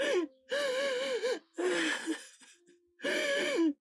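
A woman wailing and sobbing in distress: four drawn-out cries with a quavering, wavering pitch, the second one the longest.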